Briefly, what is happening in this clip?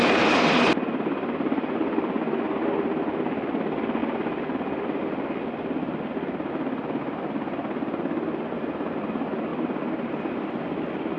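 Military helicopters running on an airfield.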